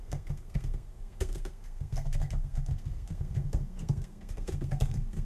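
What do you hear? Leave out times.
Typing on a computer keyboard: a quick, irregular run of key clicks with dull thuds beneath them.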